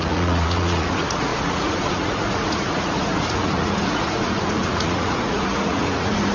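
Recorded rain falling steadily, with scattered ticks of single drops, laid over low humming drone tones that swell and fade: a rain-and-delta-wave sleep soundtrack.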